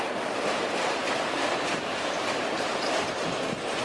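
A BNSF freight train's autorack cars roll past close by with a steady rumble of steel wheels on the rails and faint, irregular clicking.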